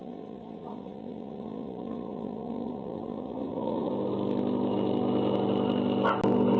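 A motor vehicle engine running at an even pitch and growing steadily louder as it approaches, with two sharp knocks near the end.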